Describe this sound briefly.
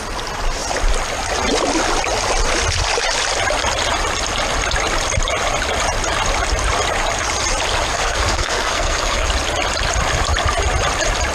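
Shallow, clear stream flowing: a quiet, steady trickling of water.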